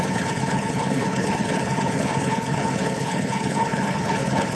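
N-fold towel paper making machine running at a steady speed: a continuous mechanical clatter of its rollers and folding mechanism, with a steady high whine throughout.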